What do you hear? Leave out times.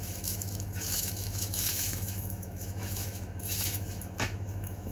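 Hands tearing and pulling apart raw meat: repeated short wet tearing and squishing noises.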